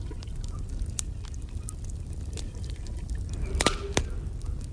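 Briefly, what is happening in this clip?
Hot water poured from a kettle into a cast iron pot of tripe, splashing and dripping into the liquid, with scattered small clicks.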